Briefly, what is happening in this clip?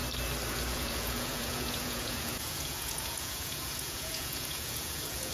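Sweet potato leaf and tofu fritters deep-frying in hot oil in a pan: a steady sizzle with many small pops and crackles scattered through it.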